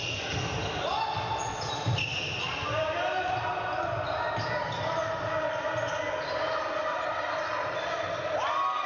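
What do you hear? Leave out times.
Basketball game on a hardwood court: a ball dribbled and bounced, many short sneaker squeaks on the floor, and players' voices calling out.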